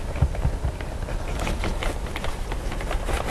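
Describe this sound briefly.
Handling noise of a CD box set being moved and opened by hand.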